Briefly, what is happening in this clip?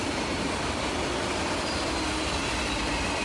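Freight train of enclosed autorack cars rolling past, a steady rumble of wheels on the rails with faint, brief wheel squeals now and then.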